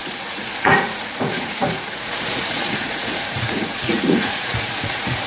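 Chicken thigh pieces and sliced onion sizzling in a nonstick frying pan as they are stir-fried with a silicone spatula, with scattered soft knocks and one sharp knock about half a second in.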